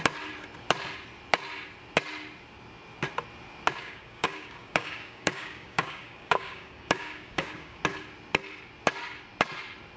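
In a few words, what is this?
knife chopping wood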